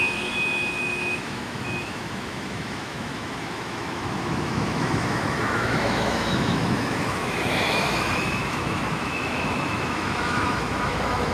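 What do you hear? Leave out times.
Road traffic: vehicles running past with occasional horn toots.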